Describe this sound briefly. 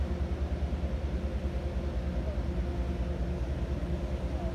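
MBTA commuter rail train pulling into the platform and standing, with a loud, steady low rumble throughout.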